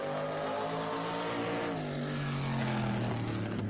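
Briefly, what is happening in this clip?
A 4x4 truck engine revving hard.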